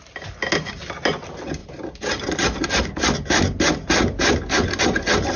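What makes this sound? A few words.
kitchen utensil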